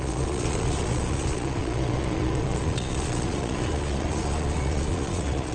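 Steady background rumble and hiss of machinery, the noise she puts down to building work nearby, with a single sharp click about two and a half seconds in.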